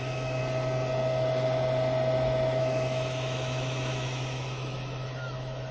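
Electric cordless kettle heating water, a steady rushing hiss that swells a little and then eases, with a constant hum from the portable power station running it.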